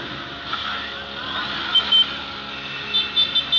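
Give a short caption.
Motorcycles riding off past the camera with their engines running. Horns sound over them.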